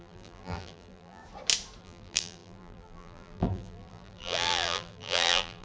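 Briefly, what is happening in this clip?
Ingco cordless drill's motor run in short trigger pulses: many brief whirs.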